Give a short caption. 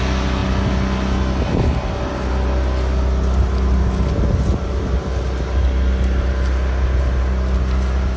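An engine running with a steady, low, even hum, with a few small knocks.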